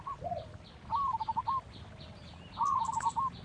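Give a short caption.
Zebra doves and spotted doves cooing back and forth in short, repeated, hooked notes, one voice higher than the other.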